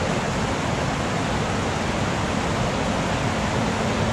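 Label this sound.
river rapids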